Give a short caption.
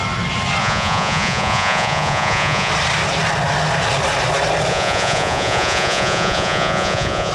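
Airliner's engines at takeoff power as the aircraft passes close by.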